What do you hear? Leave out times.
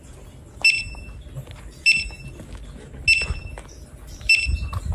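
Handheld metal detector beeping.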